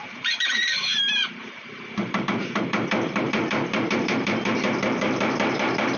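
A rooster crows once, then a hammer taps rapidly and evenly, about five or six blows a second for some four seconds, driving nails to fix a wooden pigeon widowhood box to the wall.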